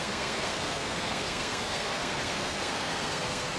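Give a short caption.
Muddy floodwater pouring over a low weir and churning in the white water below, making a steady, even rush of water.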